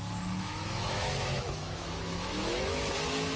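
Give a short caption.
Turbocharged Formula Offroad buggy engine at high revs under load on a steep dirt climb.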